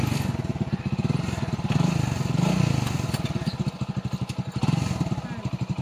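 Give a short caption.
Motorcycle engine idling with a steady, rapid low pulse, under people talking.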